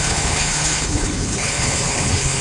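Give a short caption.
Two-stroke racing kart engine at high revs. Its pitch falls as the driver brakes into a corner.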